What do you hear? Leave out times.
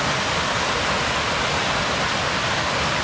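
Flowing water rushing steadily, an even hiss with no breaks or rhythm.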